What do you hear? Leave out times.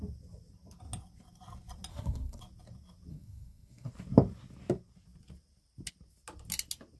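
Small ratchet wrench clicking in short strokes as the cover-plate screws of a raw-water pump are driven home after a new impeller is fitted. Light handling clicks come first.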